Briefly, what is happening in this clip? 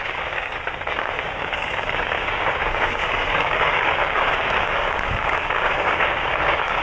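Fireworks stand burning: a dense, steady crackling hiss from the fire and its burning fireworks stock.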